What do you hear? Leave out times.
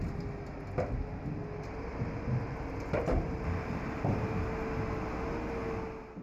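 Eight-wheeled armoured personnel carrier rolling down an aircraft's metal cargo ramp: sharp, heavy knocks as the wheels go over the ramp.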